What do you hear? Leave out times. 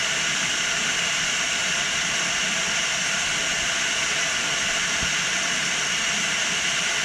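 Steady rushing hiss of a tall, narrow waterfall pouring down a rock face onto the rocks below, unchanging throughout.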